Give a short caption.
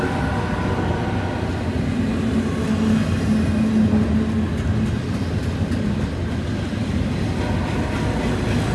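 Double-stack intermodal freight cars rolling slowly past on a curve: a steady rumble of steel wheels on the rails.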